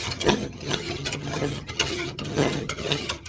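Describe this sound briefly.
A hand-held window-removal cutting tool worked through the adhesive bond of a Mini's rear side window glass: a rapid, irregular rasping with many sharp clicks and knocks against the glass and frame.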